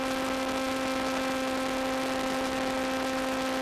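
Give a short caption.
Electric motor and propeller of an EPP foam FPV plane in flight, a steady whine that tracks motor speed.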